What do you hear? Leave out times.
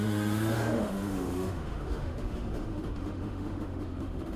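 A 700cc two-stroke motocross bike's engine pulling hard at low revs under part throttle, likened to a steam train.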